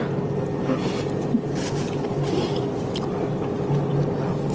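A steady low electrical hum from a running appliance, with a sharp click about one and a half seconds in and a few brief rustles.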